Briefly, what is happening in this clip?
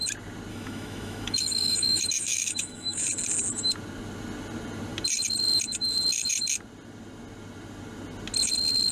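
A handheld sonic vibrating device pressed against a clamped metal block.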